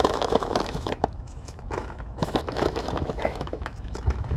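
Hands rummaging through styrofoam packing peanuts in a cardboard box, with crinkling plastic snack wrappers: a dense crackling rustle that comes in bursts, loudest in the first second and again around three seconds in.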